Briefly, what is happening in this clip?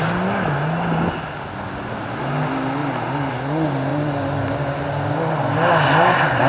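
Engines of GAZ-51 race trucks running hard on a dirt autocross track. The revs climb and fall as the trucks accelerate and change gear.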